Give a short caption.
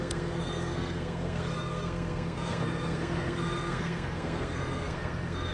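Bobcat skid-steer loader's diesel engine running steadily while its backup alarm beeps at an even pace as the loader moves a railroad flatcar.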